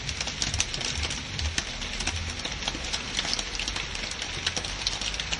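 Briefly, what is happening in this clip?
Steady rain falling on garden foliage and grass, with the taps of many single drops heard close by throughout.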